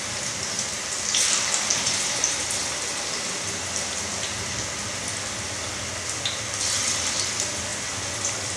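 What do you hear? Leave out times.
Pakoras deep-frying in hot ghee in a steel pan: a steady crackling sizzle.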